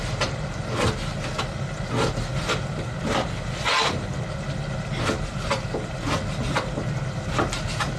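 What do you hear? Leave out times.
Kitchen work at a counter: scattered knocks and short clatters of utensils and dishes, a few of them sharp, over a steady low hum.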